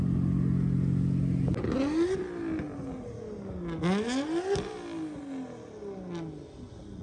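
Nissan Skyline GT-R R32's twin-turbo straight-six running steadily, then revved hard twice, each rev rising and falling, with a third smaller rev after. A sharp crack comes just before the first rev, and the sound fades toward the end.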